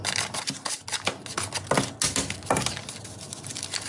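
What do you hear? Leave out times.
Paper banknotes being handled and sorted by hand: an irregular run of crisp rustles, flicks and soft slaps as bills are picked up, flipped through and laid down on a hard tabletop.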